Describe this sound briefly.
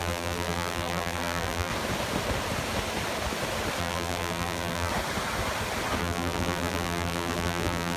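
Steady rushing noise of an excavator running close by, its diesel engine and hydraulics working a demolition shear through scrap steel.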